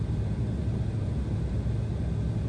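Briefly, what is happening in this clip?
Steady cabin noise inside an Embraer E175 on approach: the rush of airflow and the drone of its GE CF34-8E turbofan engines.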